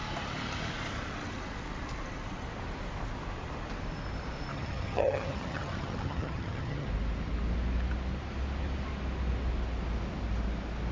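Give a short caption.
City street ambience: steady traffic noise from passing cars.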